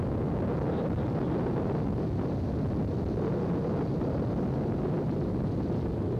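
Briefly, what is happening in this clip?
Steady low rumble of wind buffeting the microphone, mixed with engine and road noise from a moving fire truck.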